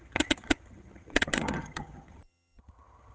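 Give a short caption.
Irregular crackling and snapping, like leaves and twigs broken underfoot as a black bear moves close to the trail camera.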